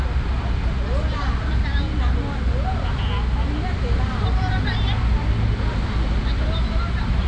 in the Park, Traffic sound, Excavator, Many elderly and foreign care workers, Binaural recordings, Sony PCM D100+ Soundman OKM II
Taichung City, Taiwan, 1 November 2017